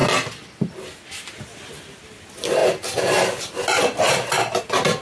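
Rasping scrapes of freshly baked, sesame-coated kömbe cakes rubbing against one another as they are stacked by hand. There is a short cluster of scrapes at the start, then after a lull a run of about half a dozen strokes.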